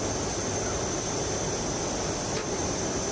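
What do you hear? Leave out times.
Propeller aircraft's engines droning steadily in flight, heard inside the cabin, with a strong low hum.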